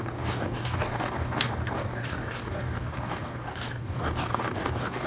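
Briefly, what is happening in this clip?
Shredded cheddar cheese shaken from a plastic bag onto a casserole in a glass baking dish: faint, irregular pattering and bag rustling.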